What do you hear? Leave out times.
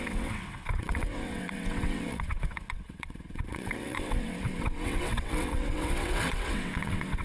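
Dirt bike engine revving up and down over and over.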